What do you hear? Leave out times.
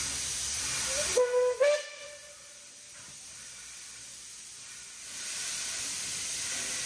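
MÁV class 424 steam locomotive (424 247 'Bivaly') hissing steam.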